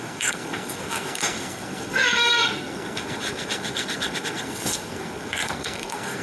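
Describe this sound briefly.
Felt brush tip of an alcohol marker rubbing on paper in quick back-and-forth strokes, filling in colour swatches.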